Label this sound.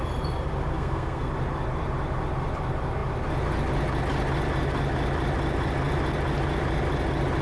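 diesel railcar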